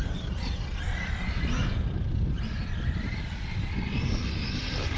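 Arrma Mojave 6S EXB RC truck's brushless motor and drivetrain whining as it is driven, the whine rising and falling in pitch several times as the throttle is worked. A steady low rumble runs under it.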